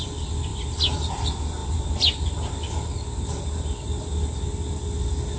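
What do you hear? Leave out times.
Outdoor backyard ambience: a steady high insect drone, with scattered short bird chirps and calls throughout, over a low rumble.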